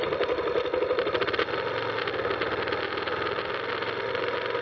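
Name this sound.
motorcycle engine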